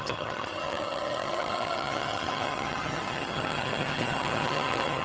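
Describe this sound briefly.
Sur-Ron electric dirt bike's motor and drive whining while riding over grass.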